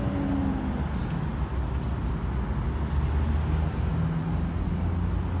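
Steady low engine hum and road traffic noise, with no sharp events.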